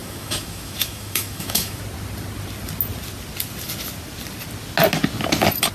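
Small plastic miniature furniture being handled: a few scattered light clicks and taps, then a busier run of clicking and clattering near the end as hands rummage among plastic miniatures in a clear plastic box.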